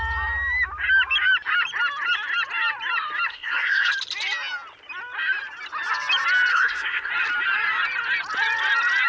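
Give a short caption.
A large flock of birds calling, many overlapping calls at once, with a few short lulls.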